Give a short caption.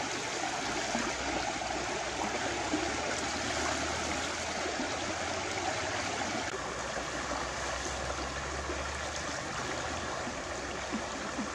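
Shallow stream running over rocks.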